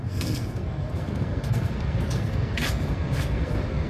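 Footsteps on a concrete walkway, a few faint soft clicks, over a low steady background rumble.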